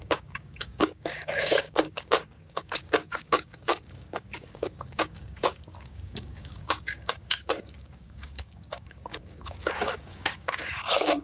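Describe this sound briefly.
Close-miked mouth sounds of a person chewing a hand-fed mouthful of rice and Padang side dishes.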